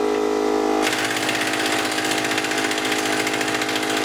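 Ingersoll Rand air impact gun driving a scissor jack to lift the car: about a second in it breaks into a rapid, continuous hammering rattle. A steady droning tone runs underneath throughout.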